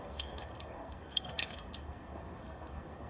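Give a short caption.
Steel pushrods clinking against each other and the engine as they are pulled from a 4.8-litre LS V8's cylinder head and bunched in one hand: a scattered run of sharp, light metallic clinks.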